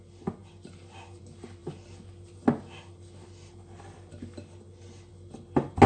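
Hands kneading a chickpea fritter mixture in a glass mixing bowl, with about four sharp clinks and knocks from the bowl, the loudest nearly two and a half seconds in. A steady low hum runs underneath.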